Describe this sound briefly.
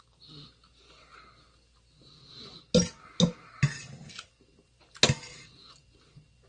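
Chewing on a mouthful of Chinese takeout fried rice and meat.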